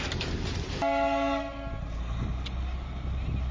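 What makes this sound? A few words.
train horn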